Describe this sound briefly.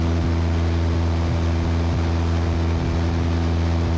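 Cessna 172's piston engine and propeller droning steadily in flight, heard from outside beneath the wing with airflow noise over it.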